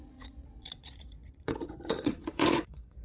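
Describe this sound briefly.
Clear plastic and card packaging handled and opened by hand.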